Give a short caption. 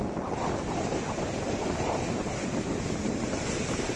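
Wind buffeting the microphone over the wash of small waves breaking in shallow surf: a steady, rough rumble.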